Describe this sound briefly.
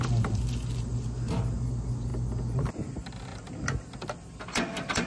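Heavy-duty aluminum foil crinkling as it is handled and pressed into a gas grill's firebox.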